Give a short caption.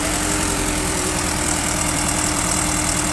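Diesel engines of a Schwing truck-mounted concrete pump and a transit mixer feeding it, running steadily at a constant speed while concrete is pumped.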